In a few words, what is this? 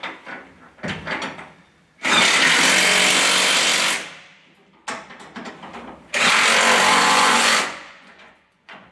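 impact wrench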